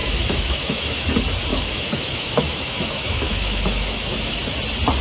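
Steady hiss with a low rumble underneath, and a few scattered soft thuds of sneakers landing on a concrete floor as someone jogs and hops in place.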